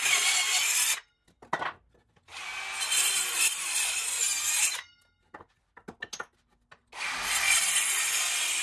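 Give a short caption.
Compact circular saw cutting through wood in several short bursts with quiet gaps between them. After a short pause, a handheld trim router starts and runs steadily while routing the edge of a small wooden piece; its whine wavers as the bit cuts.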